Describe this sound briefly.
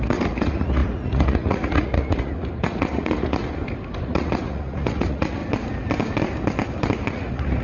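Aerial fireworks bursting in quick succession: a dense, loud run of bangs and crackles.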